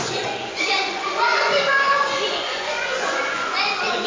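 Many children shouting and calling out at play, their voices overlapping with louder calls about one and a half seconds in, reverberating in an indoor swimming-pool hall.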